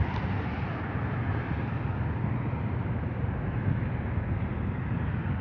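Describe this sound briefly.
Steady hum of road traffic at a city street crossing.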